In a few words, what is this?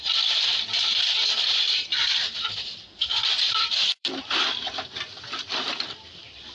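rooster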